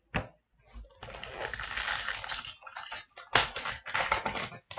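Foil wrapper of a hockey card pack crinkling and tearing as it is handled and ripped open, in two spells of crackling, the second louder, with a light click near the start.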